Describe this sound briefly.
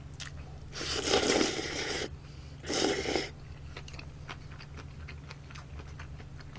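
A person slurps chewy jjolmyeon noodles in two long, loud pulls.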